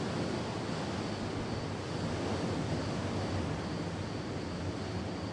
Masunte (Mazunte), beach atmo
recorded from the balcony of our cabana in Mazunte. Close to punta cometa